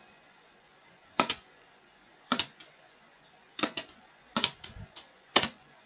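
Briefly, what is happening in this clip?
Computer mouse and keyboard clicking.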